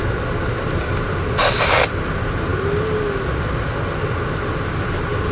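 Steady low rumble and hiss of a passenger train car rolling along the track, heard from inside the coach. A short, loud burst of hissing noise cuts in about two seconds in.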